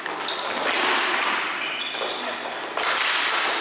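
Ball hockey play on a court: sticks clacking against the ball and each other, and short high squeaks.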